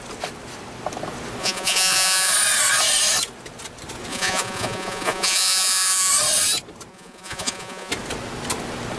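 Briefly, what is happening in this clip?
A run of sharp knocks on wood.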